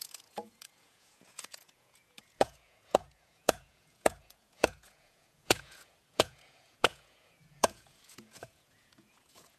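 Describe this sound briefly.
Machete splitting a wooden stake.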